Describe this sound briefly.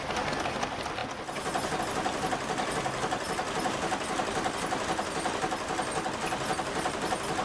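Vintage stationary engines running, starting with a green Lister engine driving belt-driven machinery: a fast, even mechanical clatter.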